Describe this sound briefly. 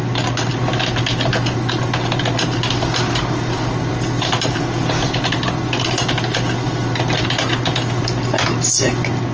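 Typing on a computer keyboard: irregular runs of key clicks.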